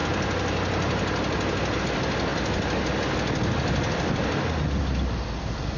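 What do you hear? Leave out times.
Vehicle engine running while driving up a rough dirt track, with steady tyre and wind noise.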